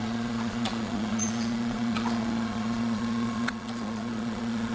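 Acer AGS-1020 AHD surface grinder running under power: a steady hum from the grinding-wheel spindle and hydraulic table drive, with a few light clicks. The spindle runs quiet and sounds healthy.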